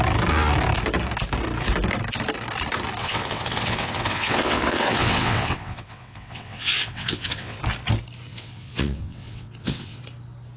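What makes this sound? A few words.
spinning top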